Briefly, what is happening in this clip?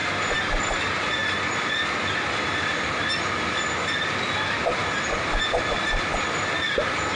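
Heavy wheeled roller chain of a rubber-glove dipping line running.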